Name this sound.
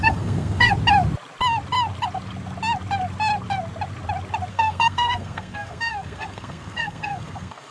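bird calls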